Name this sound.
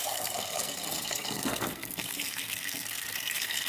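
water tap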